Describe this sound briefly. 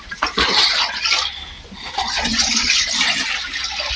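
Calves licking and sucking at a man's hand, making irregular wet slurping and smacking sounds.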